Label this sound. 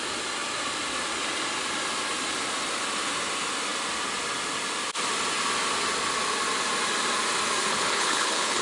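steam locomotive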